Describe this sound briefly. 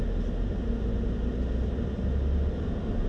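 2017 Ford F-350 Super Duty's 6.7-litre Power Stroke turbo-diesel V8 under full throttle, heard from inside the cab, held at high revs in first gear because manual shift mode locked it there.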